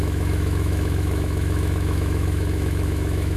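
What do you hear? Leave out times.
BMW E92 335i's turbocharged 3.0-litre straight-six running through an Eisenmann Race exhaust: it idles steadily.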